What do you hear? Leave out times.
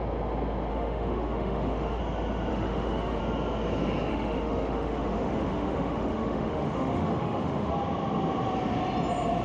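Electric passenger train running into an underground station from the tunnel and along the platform, with a steady rumble of wheels and running gear.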